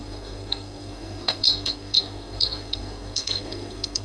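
Irregular light clicks and taps, about ten of them, from handling a metal motorcycle phone holder with a phone clamped in it.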